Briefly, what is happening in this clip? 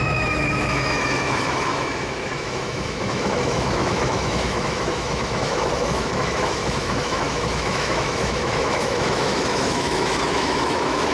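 A Class 70 diesel-electric freight locomotive (GE PowerHaul V16 engine) approaching.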